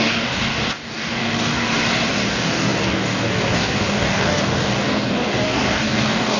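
Engines of several dirt-track race cars running together around the oval, a steady loud drone that dips briefly a little over half a second in.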